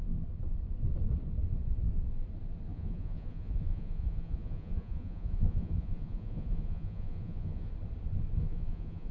Guanshan Township, Taitung County - Taroko Express
Interior of the train, from Ruiyuan Station to Guanshan Station, Binaural recordings, Zoom H4n+ Soundman OKM II
Guanshan Township, Taitung County, Taiwan, 18 January 2014